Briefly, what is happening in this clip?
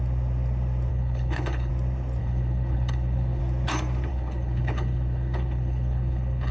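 John Deere compact excavator's diesel engine running steadily under load while the bucket works dirt in a trench, with a handful of sharp metallic clanks from the bucket and boom.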